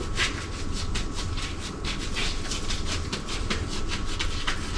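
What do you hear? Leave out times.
Gloved hands working a ball of pie-crust dough: the plastic gloves rustle and crinkle in quick, irregular ticks against the dough and each other.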